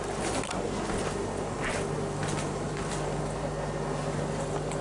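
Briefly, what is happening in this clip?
Steady low hum with scattered soft rustles and clicks.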